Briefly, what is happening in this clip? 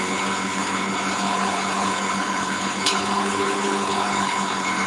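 Ankarsrum 6230 stand mixer's motor running steadily as it kneads bread dough, a constant hum with a slow, uneven swell from the dough working in the bowl. One brief click late on.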